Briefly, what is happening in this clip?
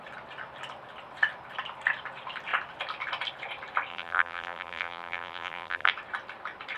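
Virginia opossum chewing a tomato.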